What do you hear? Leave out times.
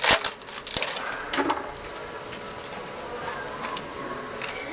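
A trading-card pack's wrapper being torn open and crinkled by hand.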